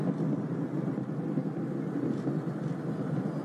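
Steady, loud roar of the Space Shuttle's solid rocket booster burning during ascent, heard on board the booster, with a rushing, noisy rumble and no single pitch.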